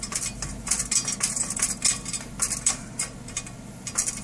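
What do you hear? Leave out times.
Thin slats of a white venetian blind clicking and rattling against each other as a cat paws and pulls at them, in a fast, uneven run of small light clicks.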